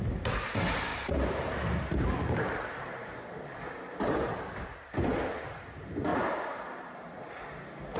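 Skateboard wheels rolling on smooth concrete, broken by several sharp clacks and thuds of the board popping and landing, echoing in a large indoor hall.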